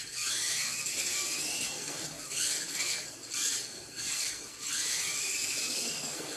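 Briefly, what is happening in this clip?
Mini-Z 1/28-scale RC car with a stock brushed motor and 6-tooth pinion running laps. It makes a high motor and gear whine that rises and falls in pitch with the throttle, over a steady hiss, with frequent short dips.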